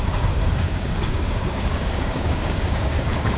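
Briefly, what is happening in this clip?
Freight cars rolling past, steel wheels on the rails, a steady rumble that holds through the whole train.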